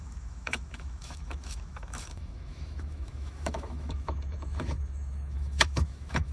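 Sharp plastic and metal clicks from a car's interior trim being refitted by hand: a hand tool snugging down steering column shroud screws, then the lower dash panel being pushed into its clips. The clicks are scattered at first, then come in a quick run of loud snaps over the last two seconds, over a steady low hum.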